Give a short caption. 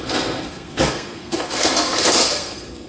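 Kitchen utensils clinking and scraping.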